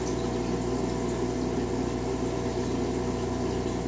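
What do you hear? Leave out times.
Aquarium air-driven sponge filters bubbling steadily.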